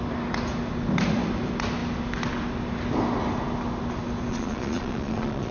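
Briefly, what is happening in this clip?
Plastic hockey sticks knocking a tennis ball and tapping the court floor.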